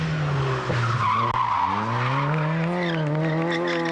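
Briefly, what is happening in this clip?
Rally cars taking a tarmac hairpin, engines revving hard and dropping back through the gears, with tyres squealing through the bend.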